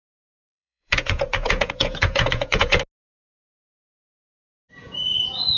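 About a dozen quick typing clicks, like typewriter keys, over two seconds, then they stop. A couple of seconds later birds chirp in short gliding notes over a low background rumble.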